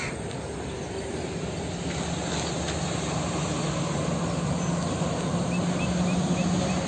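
Outdoor riverside ambience: a steady low hum under a faint hiss, growing slightly louder, and near the end a bird gives a quick series of about five short rising chirps.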